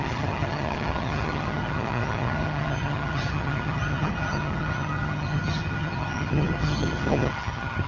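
Sydney OSCAR H-set electric multiple unit pulling out of the station and moving away, its traction motors giving a steady whine of several held tones over a low rumble. A few low thumps come about five and a half to six and a half seconds in.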